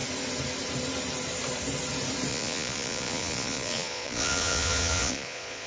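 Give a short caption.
Delta 3D printer with a Flex3Drive Gen 4 extruder running as it prints the final layers: a steady whine of stepper motors and fans.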